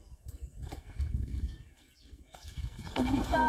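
Water splashing near the end as a hooked rohu thrashes at the surface, with a loud call falling in pitch over it. A low rumble runs underneath.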